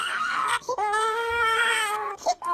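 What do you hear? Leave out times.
Infant crying in a run of wails.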